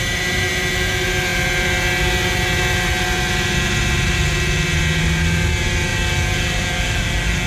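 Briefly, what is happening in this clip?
Hirobo Sceadu radio-controlled helicopter hovering low over water: a steady whine from its rotor and drive, the pitch shifting slightly now and then, over a low rumble.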